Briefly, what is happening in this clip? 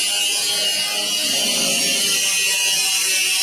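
Steady high-pitched machine whir with a hiss, like a small electric motor running without a break.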